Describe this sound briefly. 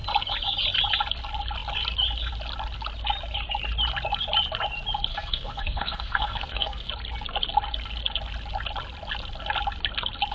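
Water trickling and pouring with a steady patter of drips.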